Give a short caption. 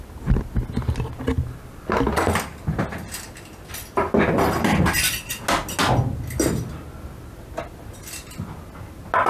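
Irregular knocks, clunks and rattles inside an ET22 electric locomotive's cab as it runs along the track.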